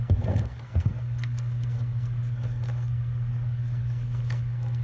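Steady low hum of a running Scotch thermal laminator together with a room fan. Two knocks come in the first second, followed by faint clicks as the plastic laminating pouch is handled at the feed slot.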